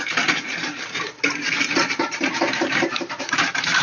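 A block of ice being scraped back and forth on a metal box grater, shaving it into a bowl: repeated quick rasping strokes.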